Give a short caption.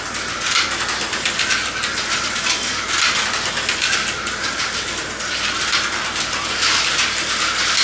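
Tyco HO-scale slot cars running on a plastic track: a steady high whir and hiss from the small electric motors and pickups, with irregular clicks and clatter as the cars run over the track.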